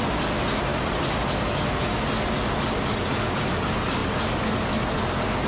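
Diesel-electric locomotive engine idling: a steady heavy drone with a quick, even pulse.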